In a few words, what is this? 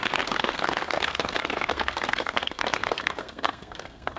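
applause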